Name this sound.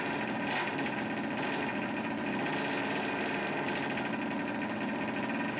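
RC car engine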